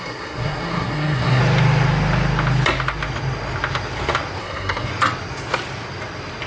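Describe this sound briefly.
Scattered clicks and knocks of an induction cooktop's parts being handled and fitted back together during reassembly.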